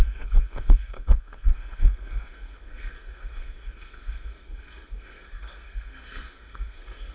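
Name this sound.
footsteps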